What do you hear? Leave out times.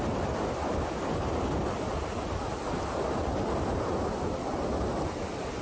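Ocean surf breaking on a sandy beach: a continuous wash of waves with wind buffeting the microphone.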